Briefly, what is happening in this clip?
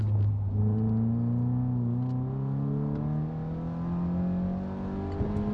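Scion FR-S's 2.0-litre flat-four heard from inside the cabin: idling.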